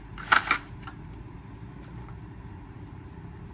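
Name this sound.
clicks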